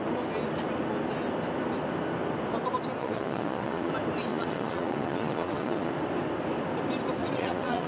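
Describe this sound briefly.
Steady airliner cabin noise, an even rushing hum, with voices talking over it.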